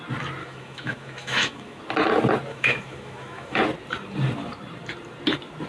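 Close-miked eating of baked mussels and rice: chewing with wet mouth clicks and smacks, and a few sharp clicks of cutlery or shell on the platter, the loudest cluster a little after one and a half seconds in.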